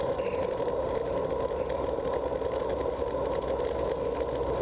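Steady, muffled rush of wind and tyre noise from a moving bicycle, picked up by a GoPro Hero camera on the handlebars.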